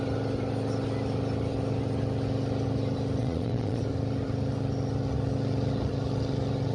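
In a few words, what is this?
boat engine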